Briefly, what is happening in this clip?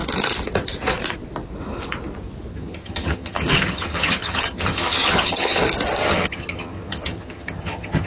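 Large kitchen knife cutting through a tray of lemon bars on parchment paper: repeated rough cutting strokes through the crust, with the parchment crinkling. A few sharp knocks.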